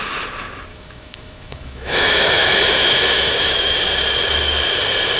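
A person's slow, deliberately audible meditation exhale: a soft, even hiss of breath lasting about four and a half seconds, starting a little under halfway in, after a brief faint breath at the start.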